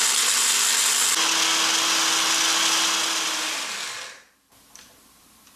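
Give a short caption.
Dry banana peels crackling and clicking as they are broken up and handled.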